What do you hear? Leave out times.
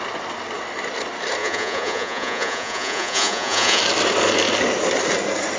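Hornby GWR Dean Single OO-gauge model locomotive running on the track, its motor and wheels giving a steady whirring rattle.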